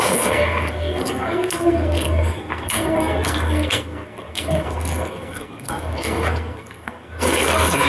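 Eating by hand with chewing and small wet clicks of fingers and food. Near the end comes the loudest sound, a wet squelch and drip as a handful of curd-soaked pakhala rice is squeezed out over a steel bowl, all over a steady low hum.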